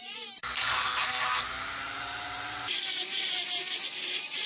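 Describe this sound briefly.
HiLDA rotary tool with a cutting bit grinding away the inside of a PVC pipe fitting: a high motor whine that wavers in pitch as the bit bites into the plastic, with a hissing, scraping grind.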